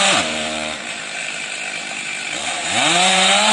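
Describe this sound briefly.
Two-stroke chainsaw cutting a tree stump close to the ground, its pitch dipping again and again as the chain bogs into the wood.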